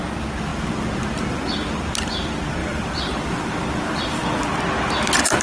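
Two sharp clicks from needle-nose pliers stripping insulation off a wire: one about one and a half seconds in and a louder one near the end. Under them is a steady low background hum with faint bird chirps.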